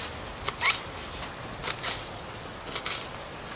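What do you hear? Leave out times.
Knife chopping fresh foraged greens (goosegrass and nettles) on a plate.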